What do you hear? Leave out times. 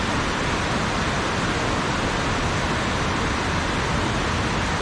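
Loud, steady rush of water pouring over a small weir into the river.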